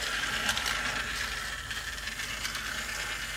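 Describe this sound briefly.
Motorized plastic toy race track running: a steady whirring, ratcheting clatter of its gear drive.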